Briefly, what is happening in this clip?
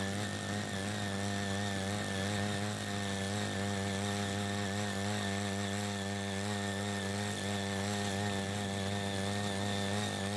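Small engine of a CY80 mini rotary tiller running under load as its eight tines churn hard, never-tilled soil.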